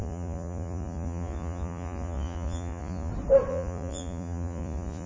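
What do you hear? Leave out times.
Small birds chirping a few times, short and high.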